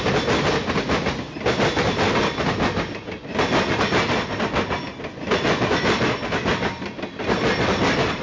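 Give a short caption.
Diesel-hauled freight train passing close by: the lead locomotive rumbles past.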